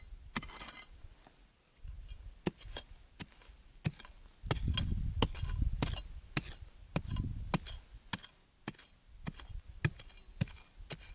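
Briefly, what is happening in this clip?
Flat metal digging blade chopping into stony forest soil around a shrub's root ball.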